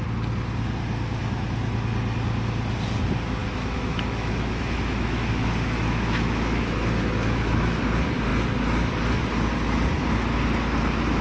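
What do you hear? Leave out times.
New Holland 8060 combine harvester's diesel engine running steadily, growing gradually louder as the machine comes closer.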